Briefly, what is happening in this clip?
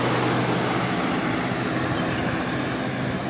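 An engine passing by, mixed into steady outdoor background noise.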